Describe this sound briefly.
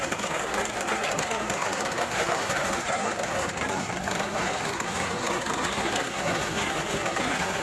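Rice huller with a bran sieve running steadily under load, a loud constant machine noise as milled bran pours from its chute.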